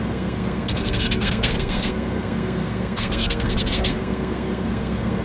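Two short runs of scratchy writing strokes on paper, the first about half a second in and the second about two and a half seconds in, over a faint low hum.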